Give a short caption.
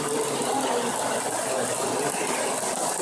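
Lionel Metro-North M7 O gauge model train running on three-rail track.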